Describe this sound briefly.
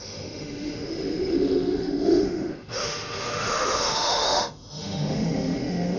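Cobra hissing.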